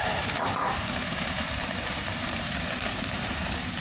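Tomato masala sizzling in oil in an iron kadhai. A metal spatula scrapes the pan twice, loudly, a little under a second in, then the sizzling runs on steadily. It ends with a sharp clank as a steel lid is set over the pan.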